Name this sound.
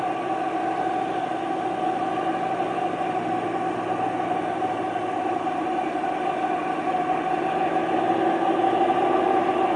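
diesel locomotive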